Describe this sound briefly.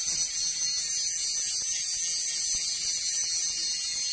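Stick (shielded metal) arc welding with an E6013 electrode.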